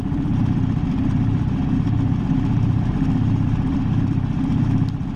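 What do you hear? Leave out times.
Shacklock (Fisher & Paykel) Gentle Annie top-loading washing machine spinning, heard from inside the tub.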